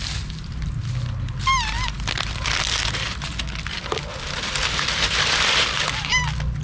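Dry fallen leaves rustling and crackling as a baby macaque moves over and picks through them, with two short, wavering high-pitched calls, one about one and a half seconds in and one near the end.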